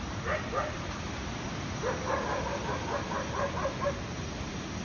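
Steady low rush of a rain-swollen waterfall stream. Over it come runs of short, quickly repeated animal calls: a couple about half a second in, a fast string of about ten in the middle, and another run near the end.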